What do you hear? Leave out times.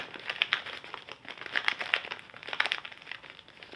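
Packaging pouches crinkling as they are handled and opened by hand.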